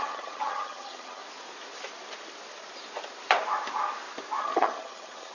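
Honeybees buzzing intermittently around open hives. Two sharp wooden knocks, about three and a half and four and a half seconds in, come from hive bottom boards being handled.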